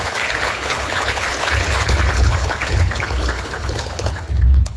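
Audience applauding, many hands clapping steadily, then stopping abruptly at the very end.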